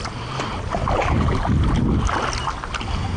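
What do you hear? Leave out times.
Double-bladed kayak paddle dipping and pulling through calm river water, with irregular splashes and drips off the blades. Low wind gusts buffet the head-mounted microphone now and then.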